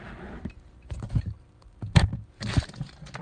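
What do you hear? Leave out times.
Handling noise of a phone being fitted onto a camera stand and a cardboard box moved about on a plywood workbench: scattered knocks and thumps.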